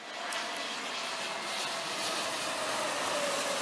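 Twin-engine jet airliner on landing approach passing low overhead, gear down: a rush of engine noise that grows louder, with a steady whine that sinks slightly in pitch as it goes over, loudest near the end.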